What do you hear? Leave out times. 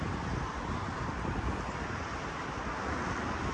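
Steady road traffic noise, an even hiss of passing cars, with wind rumbling on the microphone.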